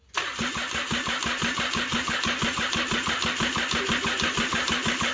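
Starter cranking a Sea-Doo RXT-X 260 RS engine, a supercharged Rotax 1503 three-cylinder four-stroke, without it firing, for a compression test. It sets in under half a second in as an even, rapid chugging of about eight compression pulses a second, and the cylinder holds about 125 psi on the gauge.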